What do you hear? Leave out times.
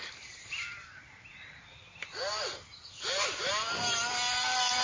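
Electric drive motors and gearboxes of a 1/12-scale Hobby Engine RC crawler crane whining as it moves over rough ground, the pitch wavering with the throttle.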